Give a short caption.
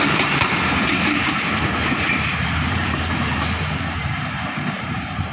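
Passenger coaches of an express train rolling past.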